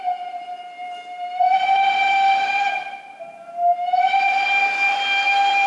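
A recorded work whistle played back over loudspeakers: long held whistle blasts on one steady high tone, the pitch sagging slightly as a blast fades and rising again as the next starts, about three blasts in a row.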